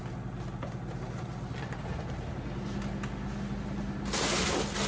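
A chest freezer's compressor running with a steady low electrical hum. Near the end comes about a second of rustling and clatter as food containers are handled.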